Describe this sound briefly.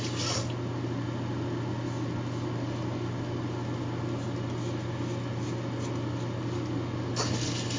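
Gillette ProGlide Chill five-blade cartridge razor scraping through stubble in short strokes, over a steady low hum.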